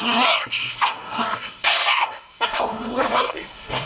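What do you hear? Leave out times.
Small dog yelping over and over in short, high, arching cries, with bouts of growling, at a hand playing with it.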